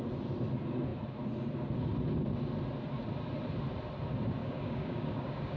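Pair of Class 86 electric locomotives approaching at the head of a container freight train: a steady rumble of locomotives and wagons running on the rails, swelling slightly about one and a half seconds in.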